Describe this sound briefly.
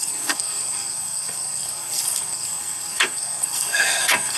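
Crickets chirring steadily, with scattered short metallic clicks and clinks of hand tools on the steering rack's mounting bolts.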